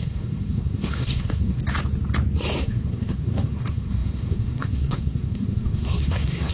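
Wood fire crackling and popping under a wire grill of snails in their shells: scattered sharp clicks and pops, a denser crackle about two and a half seconds in, over a steady low rumble.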